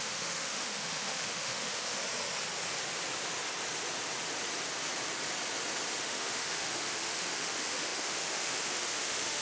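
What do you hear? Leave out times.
Mountain river in spring flow rushing over rocks and small drops: a steady, even noise of white water.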